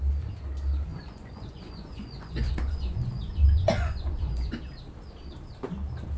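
Chickens peeping in a quick run of short, high, falling notes. About three and a half seconds in, a large metal wok clanks once as it is set down on the floor.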